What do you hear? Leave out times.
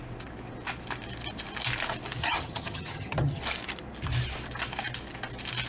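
Foil wrappers of Donruss basketball card packs crinkling and tearing as the packs are handled and ripped open: irregular crackling rustles.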